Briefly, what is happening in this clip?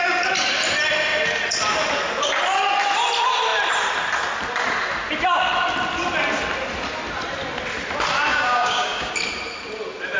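Futsal players shouting to each other during play, in raised high voices that come again and again, with short thuds of the ball being kicked and bouncing on the wooden court.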